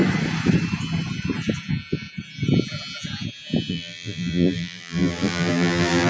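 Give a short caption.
Electric hair clippers buzzing as they cut hair over a comb, with voices talking on and off.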